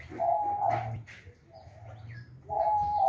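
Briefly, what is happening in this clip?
Diamond doves cooing.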